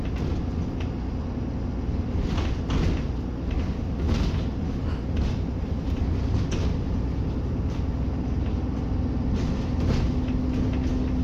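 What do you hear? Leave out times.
Double-decker bus on the move, heard from the upper deck: a steady engine drone and road rumble, with short clattering knocks now and then.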